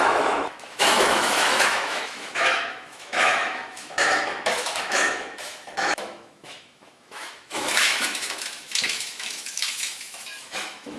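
Thin sheet metal rattling and scraping as it is handled and slid across a homemade heavy-steel sheet metal brake, with knocks of metal on steel, in uneven bursts.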